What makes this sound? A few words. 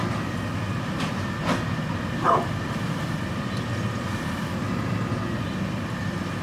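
dog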